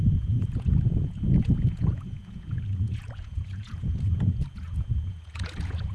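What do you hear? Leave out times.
Gusty low rumble of wind and water around a small wooden boat, with scattered knocks.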